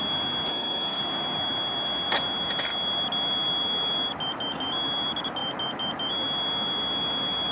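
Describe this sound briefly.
Pointing buzzer of a Ka-band satellite transceiver: a continuous high-pitched tone that shifts slightly in pitch a few times while the antenna is aimed for signal, over a steady background hiss.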